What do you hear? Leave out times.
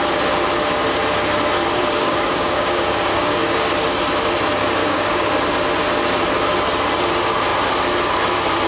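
Motors and pumps of a waste engine oil purification plant running with a steady, unchanging mechanical hum.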